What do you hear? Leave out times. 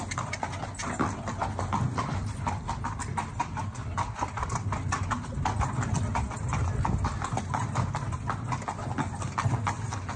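A horse's hooves clip-clopping steadily as it pulls a carriage, with the metal carriage rattling and rolling along.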